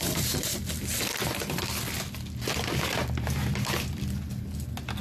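Small clear plastic packet crinkling as it is handled, in irregular bursts of rustling.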